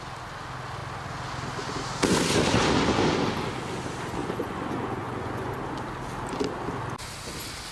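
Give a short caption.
A VSR2 Pro 40 g shell-effect firework rocket launching with a brief loud whoosh.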